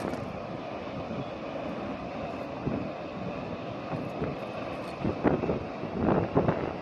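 Steady rushing roar of a waterfall, with gusts of wind buffeting the microphone in the second half.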